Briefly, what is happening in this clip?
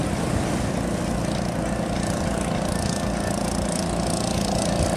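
Outboard motors of small fishing boats running, growing steadily louder as the boats come near, over the rush of breaking surf.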